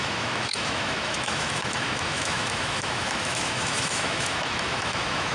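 Scattered sharp clicks and crackles, the loudest about half a second in, over a steady background hiss: a thin plastic water bottle crinkling as a macaque grips it and drinks from it.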